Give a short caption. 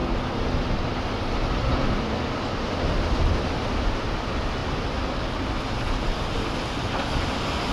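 City street traffic noise with a tram.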